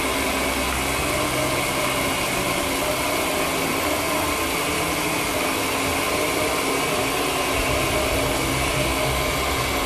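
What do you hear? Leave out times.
Steady mechanical whine and hum of a radio-controlled Liebherr R934 model excavator's hydraulics and motors running as it grades and loads soil.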